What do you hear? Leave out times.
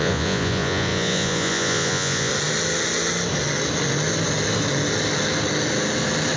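Turbocharged diesel engine of a John Deere super stock pulling tractor run flat out under load as it drags a weight-transfer sled, with a high turbo whistle over the engine note.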